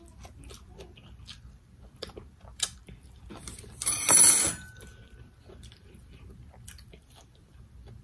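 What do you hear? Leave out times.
A person chewing food close to the microphone, with soft wet mouth clicks throughout.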